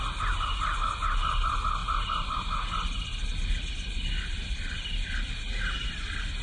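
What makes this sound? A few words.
animal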